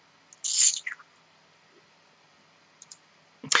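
A mostly quiet pause in a man's talk. There is a short breathy hiss about a second in and two faint clicks near three seconds, and then his voice starts again at the very end.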